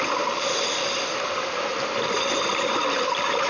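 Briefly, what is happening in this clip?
Underwater sound of scuba divers breathing through regulators: gurgling exhaust bubbles over a steady hum.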